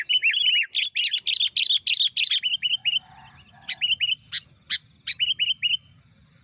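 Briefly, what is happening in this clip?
Sooty-headed bulbul (kutilang) calling.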